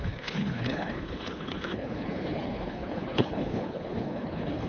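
Steady rushing of wind on the microphone and sea surf against the rocks, with one sharp click about three and a half seconds in.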